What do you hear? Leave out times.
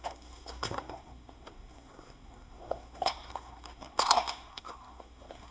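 Scattered plastic clicks and scrapes from hands handling a small black plastic security camera, with a metal key tip worked into its housing by a plugged-in cable.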